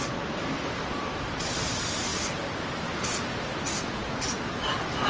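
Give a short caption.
Montana 94 spray-paint can fitted with a super fat cap, sprayed in hissing bursts.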